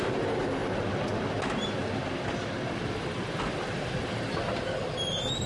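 Running noise of a passenger train heard inside the carriage: a steady rumble with a few sharp clicks from the wheels and track, and a short high rising squeal near the end.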